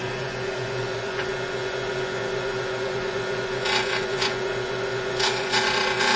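Wood lathe running with a steady hum while a spalted beech blank spins. About four seconds in, and again for about a second and a half near the end, a bowl gouge cuts across the end of the spinning blank in short passes, squaring the end face.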